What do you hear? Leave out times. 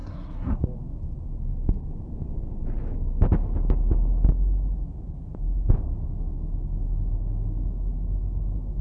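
City buses and car traffic passing close by, a deep engine rumble.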